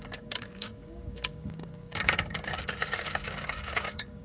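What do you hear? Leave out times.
Scattered small clicks, taps and light metallic rattles of a large circuit board being worked loose from its plug-in pins on a metal chassis.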